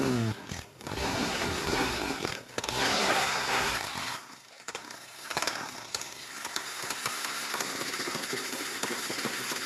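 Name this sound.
motorcycle engine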